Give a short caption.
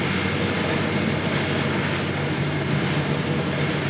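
Dewulf RA3060 self-propelled potato harvester, driven by its 310 hp Deutz six-cylinder diesel, working alongside a Massey Ferguson tractor.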